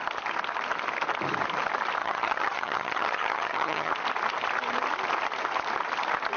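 A crowd applauding: steady clapping from many hands.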